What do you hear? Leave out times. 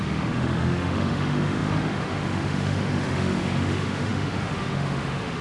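Steady road traffic noise.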